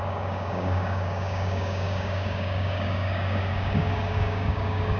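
Golf cart driving along: a steady low motor hum with a few steady whining tones above it.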